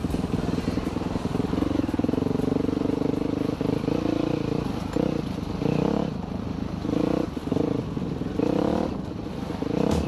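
Dirt bike engine running under load, its pitch rising and falling as the throttle is worked. It drops off briefly several times in the second half as the throttle is rolled off and back on.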